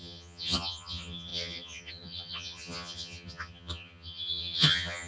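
A songbird singing in quick runs of high chirps and trills. A short sharp knock, the loudest sound, comes near the end.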